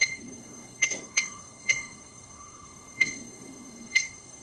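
Short high beeps from an LDARC pistol-grip RC transmitter as its menu buttons are pressed, about seven at irregular intervals.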